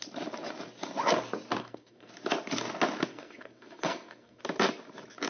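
Stiff clear plastic clamshell packaging being gripped and pried at by hand, crinkling and crackling with several sharp snaps of the plastic.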